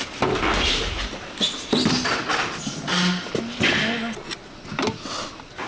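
Irregular knocks, clatter and rustling of food being handled: plastic bags crinkling and stainless steel trays being moved about.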